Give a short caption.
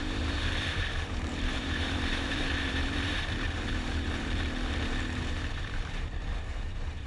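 Yamaha Raptor 250 quad's single-cylinder four-stroke engine revving hard under race load, its pitch climbing and falling, with the throttle shut off briefly a few times. A low wind rumble on the helmet microphone runs underneath.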